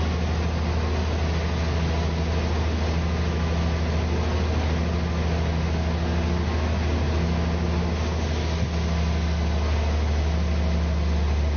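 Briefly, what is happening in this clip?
Large band sawmill running with a loud, steady low hum as its blade rips lengthwise through a big hardwood slab.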